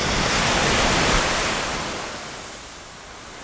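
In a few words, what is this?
ocean waves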